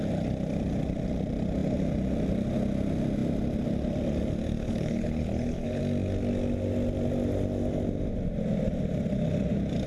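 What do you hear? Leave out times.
Go-kart engines running steadily, with no clear rise or fall in pitch.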